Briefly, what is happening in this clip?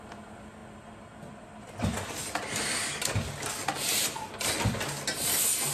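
Heidelberg Windmill automatic platen letterpress running, a 1970s machine.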